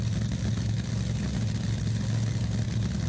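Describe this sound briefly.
Top Fuel dragster's supercharged nitromethane V8 idling loudly and steadily at the starting line.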